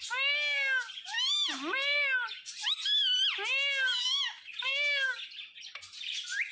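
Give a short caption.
Indian ringneck parakeet calling: a long run of sharp rising whistles and arched squawking chirps.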